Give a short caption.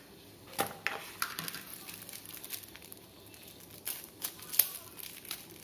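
Plastic wrapping crinkling as a packet of tempeh is handled and opened with a knife, with scattered sharp clicks and small knocks.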